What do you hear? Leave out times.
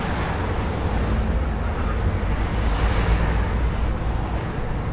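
Volvo FH 460 truck's 13-litre six-cylinder diesel running with steady road and tyre noise as the truck gathers speed slowly in motorway traffic, a deep, even rumble throughout.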